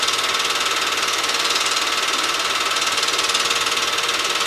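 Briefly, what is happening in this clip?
8mm film projector running, a rapid, even mechanical clatter from the film transport with a steady whine under it.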